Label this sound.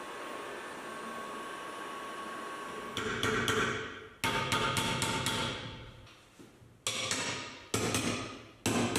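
hammer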